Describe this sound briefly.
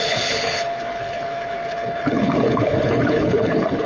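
Scuba diver breathing through a regulator underwater: a short hissing inhale.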